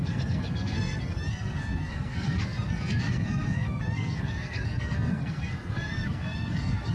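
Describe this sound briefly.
A flock of birds calling together in a dense, continuous chorus of short, overlapping honking calls, over a steady low rumble.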